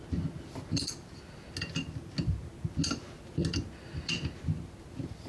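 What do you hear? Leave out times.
Adjustable wrench clicking against the threaded brass fitting of a dishwasher water line as it is set on the nut and worked loose, a string of irregular, sharp metal ticks.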